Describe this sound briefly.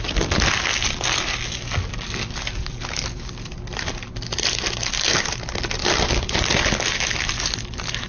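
Panini NBA Hoops trading-card pack wrappers being torn open and crinkled by hand, in irregular bursts of rustling crinkle one after another.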